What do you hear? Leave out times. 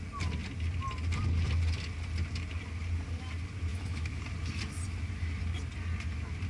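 Vehicle engine running with a steady low drone under the rumble of tyres on a dirt road, heard inside the cabin.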